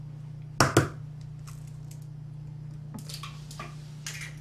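Eggs being cracked open over a glass mixing bowl: two sharp taps about a second in, then fainter clicks of eggshell breaking near the end.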